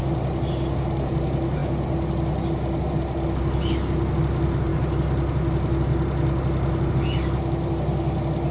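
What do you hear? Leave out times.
Steady drone and running noise inside the cabin of a KiHa 261 series diesel railcar, a low engine hum under an even rumble, with a few faint clicks.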